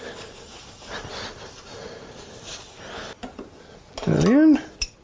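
Soft rubbing as oil is wiped over a cast-iron hand plane body, then a few sharp metallic clicks and knocks of plane parts being handled, louder near the end. A brief hummed vocal sound rising and falling in pitch comes about four seconds in.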